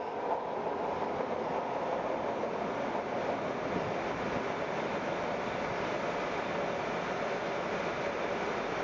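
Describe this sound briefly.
MARTA CQ311/CQ312 rapid-transit train running along the platform.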